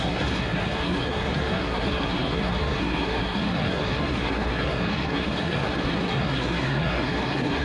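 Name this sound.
bus engine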